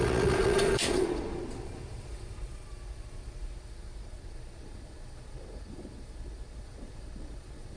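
A hard-drive backup unit (ARAID 3500 mirroring enclosure) running with its cooling fan, switched off with a click about a second in; the fan and the two spinning hard drives wind down over the next second or so. A faint low hum from the remaining equipment is left in the room.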